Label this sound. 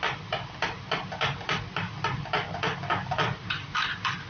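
fork on bowl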